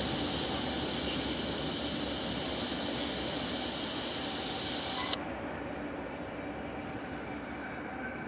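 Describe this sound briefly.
BNSF GE ES44C4 diesel locomotives passing with a double-stack container train, engines and steel wheels on rail rumbling along with steady whining tones, the sound slowly fading as the train moves away.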